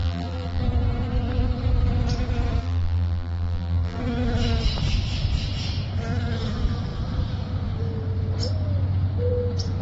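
A bee buzzing as it forages among flowers. The hum wavers in pitch and breaks off now and then, turning into short, higher buzzes in the last few seconds.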